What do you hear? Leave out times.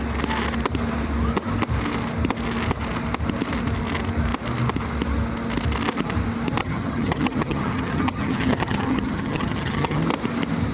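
Aerial fireworks bursting in quick succession, a continuous run of sharp bangs and crackling over a steady low hum.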